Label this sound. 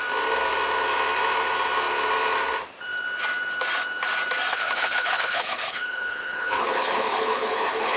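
electric motor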